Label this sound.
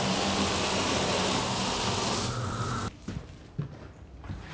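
rug squeegee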